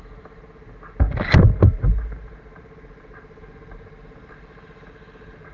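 A quick cluster of three or four sharp knocks or thumps, starting about a second in and fading out within a second, over a faint steady hum.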